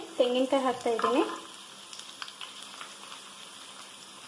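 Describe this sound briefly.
Sliced onions frying in oil on an iron tawa, a steady low sizzle.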